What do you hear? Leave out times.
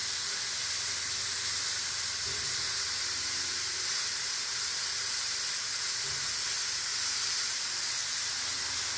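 Steam locomotive standing with steam jetting from its open cylinder cocks on both sides, a continuous loud hiss over a low steady hum.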